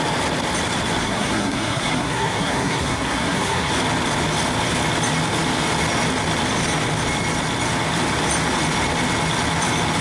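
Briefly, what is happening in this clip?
Steady running noise of a moving vehicle.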